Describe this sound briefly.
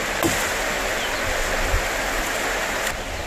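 Hatchet chopping a tree branch.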